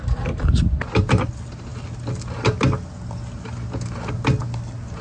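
Hydraulic floor jack being pumped to lift a car, its metal handle and saddle clicking, several times in close pairs, over a steady low hum.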